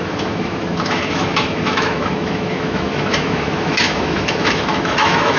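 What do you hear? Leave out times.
Scattered small clicks and ticks of wires being handled and fitted into the terminal block of an electric water heater.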